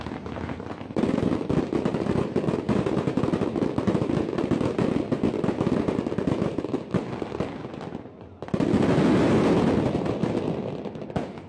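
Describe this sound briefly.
Fireworks barrage: rapid, continuous crackling and banging of many bursts.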